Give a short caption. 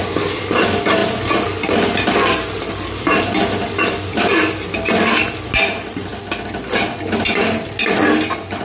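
Steel ladle scraping and clinking against the inside of a pressure cooker as masala is stirred, over the sizzle of the masala frying.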